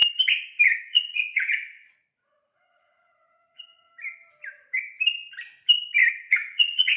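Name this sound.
bulbul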